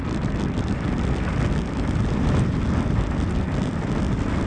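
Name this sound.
mountain bike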